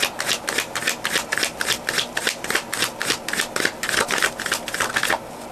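Tarot deck being shuffled by hand: a quick, dense patter of cards clicking against each other that stops about five seconds in.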